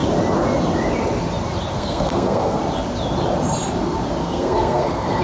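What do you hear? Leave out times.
Distant jet noise from a Boeing 737-800's CFM56-7B turbofans passing high overhead: a low, even rumble that slowly fades as the airliner moves away. Small birds chirp throughout.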